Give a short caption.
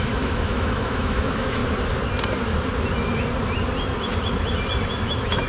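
Honeybees buzzing in a steady drone around an opened hive.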